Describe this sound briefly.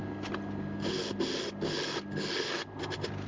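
Wood lathe running while a gouge cuts the spinning end-grain bowl blank, a steady rasping hiss over the motor's hum; the wood is old and dry, so the cutting throws off a lot of dust.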